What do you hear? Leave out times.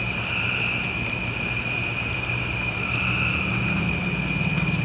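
A steady high-pitched trill from a chorus of night insects.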